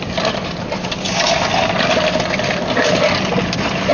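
Close-up chewing and mouth noises from eating a burger, with scattered small clicks and rustles over a faint steady hum.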